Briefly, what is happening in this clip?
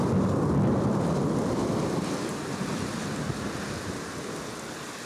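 Thunder rumbling over steady heavy rain.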